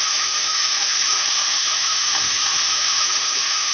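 Prawns, onions and tomatoes sizzling in oil in an aluminium kadai, a steady even high hiss.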